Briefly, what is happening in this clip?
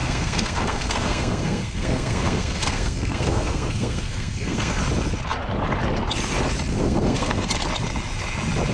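Wind buffeting the microphone of a mountain bike riding fast down a dirt trail, with the tyres rolling on dirt and frequent brief knocks and rattles from the bike going over bumps.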